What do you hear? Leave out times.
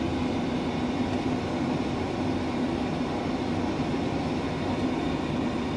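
Steady flight-deck noise of a Boeing 737 on approach: a constant rushing hum of airflow and engines with a steady low tone.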